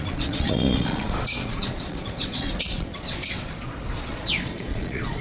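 Lovebirds chirping: three short, sharp, high chirps, loudest about one, two and a half and three seconds in, followed by a couple of softer falling calls.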